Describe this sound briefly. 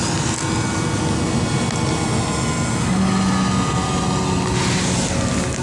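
A distant engine droning, its pitch drifting slowly.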